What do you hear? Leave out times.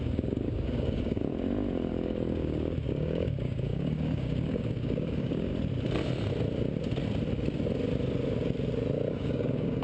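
KTM 350 EXC-F single-cylinder four-stroke enduro bike running steadily at low speed over creek-bed rocks, with a few sharp knocks from the stony ground.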